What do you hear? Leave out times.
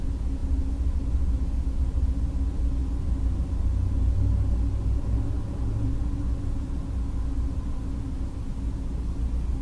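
Room tone: a steady low hum with no distinct sounds.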